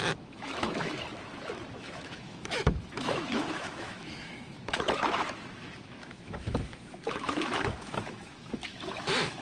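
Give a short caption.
Double-bladed kayak paddle strokes.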